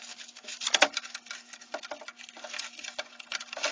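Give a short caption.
Toy packaging being opened by hand: cardboard and plastic rustling and crackling, with irregular clicks and taps as the parts are worked free of their ties. A faint steady hum runs underneath.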